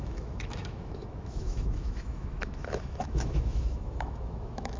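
A low, uneven rumble that swells twice, with scattered sharp clicks and taps over it.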